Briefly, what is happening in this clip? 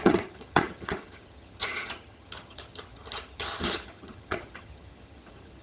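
Irregular clicks, taps and clatter of stiff plastic costume panels being handled and bolted together, with small bolts and nuts fitted and turned with pliers, broken by a few longer spells of rustling plastic.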